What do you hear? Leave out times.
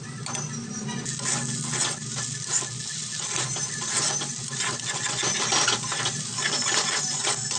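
Potato and okra stir-frying in a pan: a spatula scraping and clicking against the pan over the sizzle of hot oil.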